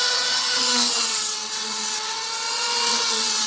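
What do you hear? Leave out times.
Electric hand planer running as it is pushed along the wooden edge of a plywood boat hull, a steady high motor whine that dips slightly in pitch a few times as the blades bite into the wood.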